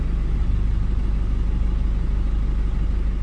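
Steady low rumble of a running engine, fading out near the end.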